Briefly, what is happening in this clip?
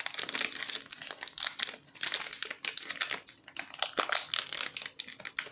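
A paper-and-foil packet of chocolate flan powder crinkling and rustling as it is handled and emptied into a mixing bowl: a dense run of irregular crackles.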